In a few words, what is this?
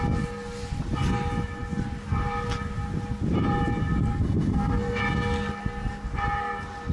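church bell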